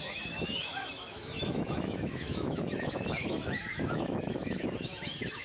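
White-rumped shama singing a rapid, varied run of whistles and chirps. Other noise runs underneath it.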